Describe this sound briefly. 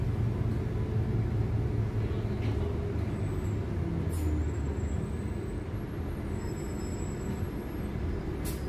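Cabin noise inside a LiAZ 5292.71 city bus on the move: a steady low rumble of the running gear and tyres.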